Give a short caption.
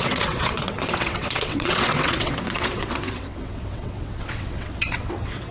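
Plastic zip bag crinkling as noodle nests are packed into it and the bag is handled.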